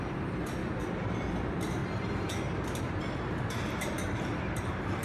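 Steady din of a busy buffet restaurant, with frequent sharp clinks of plates and utensils scattered through it.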